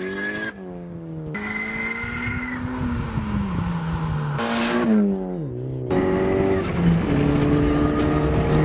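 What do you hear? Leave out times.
Volkswagen Golf R (Mk6) turbocharged four-cylinder running through an ARMYTRIX valve-controlled exhaust, revving up and down several times with abrupt breaks between passes.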